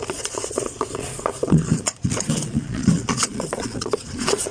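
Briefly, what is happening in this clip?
Fingernails tapping and scratching on a small plastic dessert cup.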